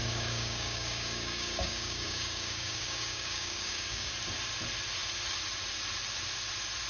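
Sliced mushrooms, grated carrot and onion sizzling steadily in hot oil in a frying pan, stirred with a wooden spatula, with one light knock about one and a half seconds in.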